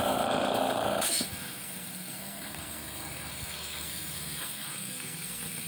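Air compressor feeding a paint spray gun runs steadily, then cuts out about a second in with a short, sharp hiss of released air as it shuts off. After that there is only a faint, steady background.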